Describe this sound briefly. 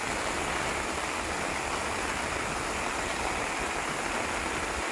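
Heavy rain pouring down onto puddles and a wet road: a dense, steady hiss of splashing drops.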